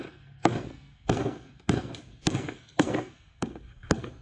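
Rubber mallet striking the side of an HDPE plastic casting mold, about nine blows in a steady rhythm of a little under two a second, each a thud with a short ringing tail. The blows are tapping the mold's sides to knock the cured epoxy board blank loose.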